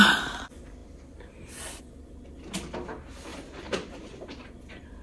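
A sharp knock or clatter just after the start, then faint scattered clicks and a brief rustle of objects being handled.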